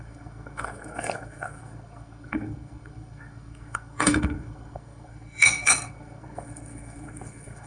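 Metal spoon clinking against a cooking pot of noodles in water: faint scraping early on, then one sharp clink about four seconds in and two more in quick succession a second and a half later.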